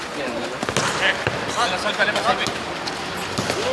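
A football being kicked in a passing drill on grass: four sharp kicks at uneven intervals, the loudest about a second in.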